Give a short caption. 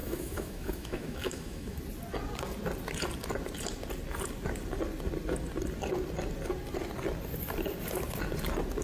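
Close-miked chewing and biting of steamed snake meat, with many irregular sharp clicks and no pauses of any length.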